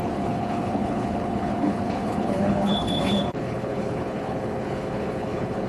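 Steady machine hum of refrigeration and air-conditioning equipment in a small room: an even drone with several steady low tones. A short high tone sounds about three seconds in.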